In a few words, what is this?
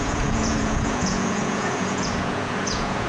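animal chirp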